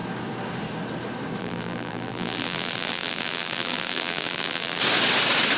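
A steady mechanical hum from a popcorn mixing kettle. About two seconds in it gives way to a louder, steady rustling rattle of popcorn being shaken in paper bags.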